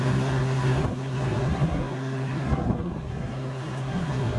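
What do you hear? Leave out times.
A fire truck's Detroit Diesel 6V92 two-stroke V6 diesel runs with a steady hum, powering the hydraulics while the aerial ladder is raised and extended. The hum dips briefly a few times, and wind buffets the microphone.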